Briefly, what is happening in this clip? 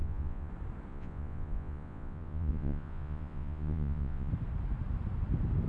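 Wind buffeting the camera microphone in gusts.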